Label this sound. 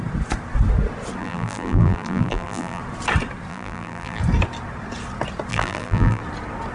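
firewood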